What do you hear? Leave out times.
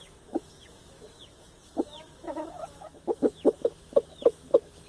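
Aseel rooster clucking in short, low notes. There are a couple of single clucks.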